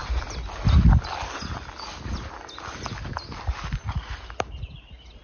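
Footsteps through long grass, uneven and soft, the heaviest a dull thump about half a second in, with a single sharp click just before the end.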